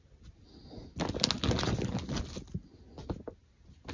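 Rustling and crinkling of yarn packaging as skeins are handled and pulled from a bag, mostly in a stretch starting about a second in, with a few light clicks after it.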